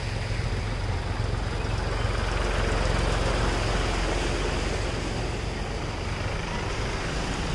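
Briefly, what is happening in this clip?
A Mahindra tractor's diesel engine runs as the tractor drives through floodwater on the road, its tyres churning up a continuous rush of splashing water.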